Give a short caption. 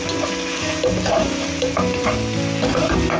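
Chicken pieces with onion and garlic frying in a nonstick pan, sizzling steadily while a wooden spoon stirs them, with irregular clicks and scrapes of the spoon against the pan.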